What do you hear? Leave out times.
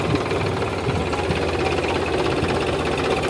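Sonalika DI 745 tractor's diesel engine running steadily under load while pulling a rotary tiller through weeds.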